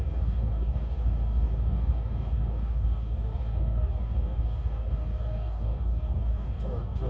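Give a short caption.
Steady low rumble of a truck's engine and tyres heard from inside the cab while driving through a road tunnel.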